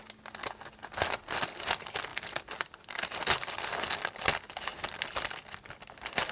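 Tissue paper rustling and crinkling under a hand, with small irregular clicks and scratches, as a craft knife cuts through the sticker sealing the wrapping.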